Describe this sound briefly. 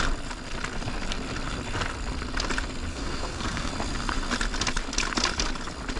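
Mountain bike rolling fast down a dirt singletrack: the tyres rush over the packed dirt and leaves under a steady low rumble, with frequent short rattles and knocks from the bike over bumps.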